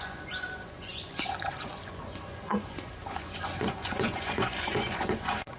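Wooden pestle pounding a chili mixture in a clay mortar: wet thuds and knocks, with one sharp, loud knock about two and a half seconds in and a run of quicker strokes after it.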